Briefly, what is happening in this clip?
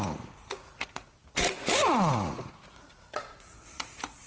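Pneumatic impact wrench hammering loose connecting-rod cap bolts in several short rattling bursts, each trailing off in a falling whine.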